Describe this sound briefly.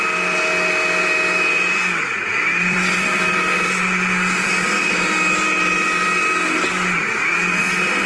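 Small two-stroke carving chainsaw running at full throttle, cutting down into a small frozen log.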